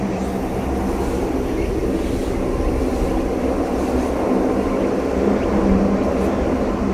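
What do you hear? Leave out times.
Lockheed C-130J Super Hercules' four Rolls-Royce AE 2100 turboprops with six-blade propellers, a steady propeller drone as the aircraft flies away after takeoff.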